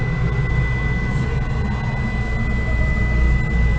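Laguna iQ CNC router with its spindle running: a steady high whine over a constant low rumble.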